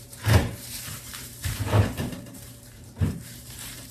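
Three soft knocks and scrapes, spaced more than a second apart, from a spoon working hot clay mud across a paper sheet.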